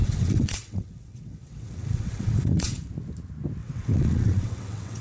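Crosman 1077 CO2 pellet rifle firing two sharp shots, the first under a second in and the second about two seconds later.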